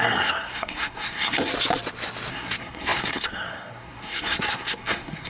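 Clear plastic tub being handled and set back into place on a counter: scraping and clicking, with two sharp knocks close together about one and a half seconds in and a run of lighter clicks later.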